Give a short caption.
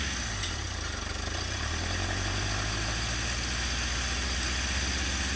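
Toyota pickup's engine running at low revs as the truck crawls over a boulder, the revs dropping and picking up again a few times.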